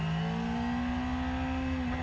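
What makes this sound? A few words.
motorcycle engine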